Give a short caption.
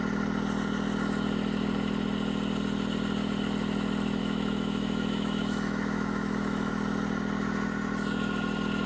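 Mini excavator engine running steadily while an electric winch mounted on it is tested, pulling its cable in against a branch under load.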